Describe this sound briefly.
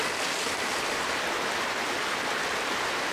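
Small forest waterfall spilling into a pool.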